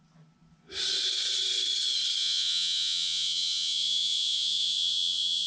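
A man's long, steady hissing 'sss' exhale through nearly closed teeth, starting about half a second in and held without a break. This is the qigong healing sound for the lungs: a slow, forced, continuous exhale.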